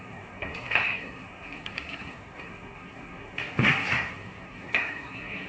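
Plastic kitchenware being handled and set down on a tabletop: a few short knocks and clatters, the loudest about three and a half seconds in.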